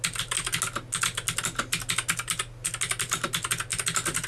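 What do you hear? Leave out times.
Keychron K6 wireless mechanical keyboard with red linear switches being typed on: rapid runs of keystroke clacks in bursts, broken by short pauses.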